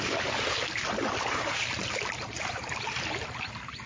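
Shallow water sloshing and splashing around a wading man's legs and a bamboo polo fish trap as he presses the trap down into it. Many small splashes, busier at first and thinning out toward the end.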